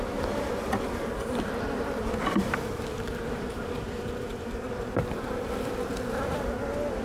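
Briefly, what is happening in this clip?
Honeybees buzzing around an open hive, a faint steady hum. Three sharp knocks.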